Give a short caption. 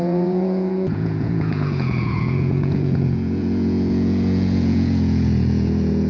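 Sport motorcycles leaning through hairpin bends, their engines revving up out of the curve and falling in pitch as they pass, with one rider after another.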